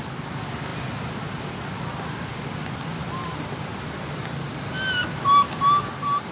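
A few short whistle-like animal calls in quick succession about four and a half seconds in, over a steady high hiss of forest ambience, with two sharp clicks at the very start.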